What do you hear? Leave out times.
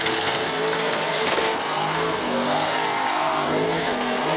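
Twin-turbo V8 of a Holden ute held at high revs in a sustained burnout, the engine note rising and falling over the continuous hiss and squeal of the spinning rear tyres.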